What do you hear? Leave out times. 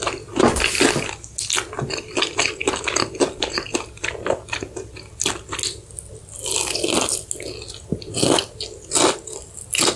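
A person biting and chewing crispy fried chicken, with irregular crackling crunches of the coated skin and wet chewing throughout.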